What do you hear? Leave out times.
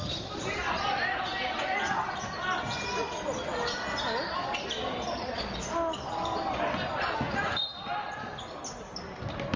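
Indoor basketball game: the ball bouncing on the hardwood court under the continual shouts and chatter of players and spectators, echoing in a large sports hall.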